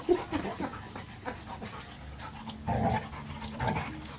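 A pug and a chocolate Labrador play-wrestling: heavy panting and breathing with short, irregular scuffling noises, a little rougher about two and a half and three and a half seconds in.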